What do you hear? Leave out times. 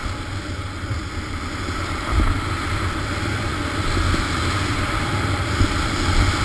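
Wind rushing over the camera's microphone and skis hissing over groomed snow during a downhill ski run, a steady rushing noise with a low rumble that swells and eases.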